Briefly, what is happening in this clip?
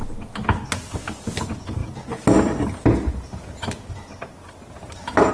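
Adjustable wrench clinking and knocking against the metal fittings of an under-sink shutoff valve as the cold-water supply line's nut is loosened and pulled off, in irregular clicks with a few louder clatters.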